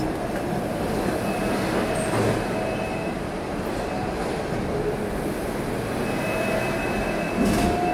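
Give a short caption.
Hong Kong double-decker electric tram running along street track, heard on board: a steady rumble of steel wheels on rail with high wheel squeal that comes and goes.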